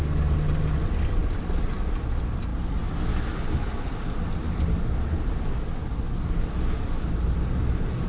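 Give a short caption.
Car driving along a road, heard from inside the cabin: steady engine and road rumble.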